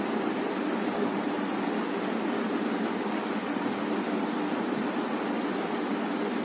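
A steady, even hiss of background noise that does not change.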